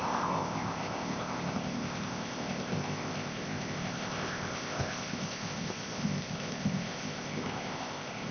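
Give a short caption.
Toyota Estima Lucida minivan's engine idling steadily.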